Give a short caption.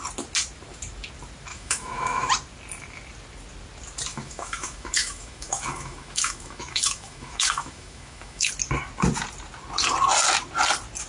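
Close-miked chewing of French fries.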